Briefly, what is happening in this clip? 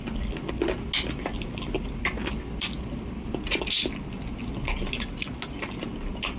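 A person chewing and biting soft roasted chicken, with sharp, irregular mouth clicks and smacks scattered throughout.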